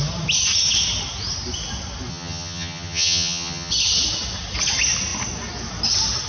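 Forest ambience: a steady high insect drone with five short, high, downward-sweeping bird calls, spaced about a second or more apart.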